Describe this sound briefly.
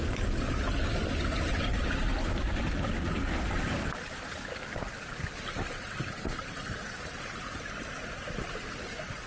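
Shallow, low-water creek trickling, faint.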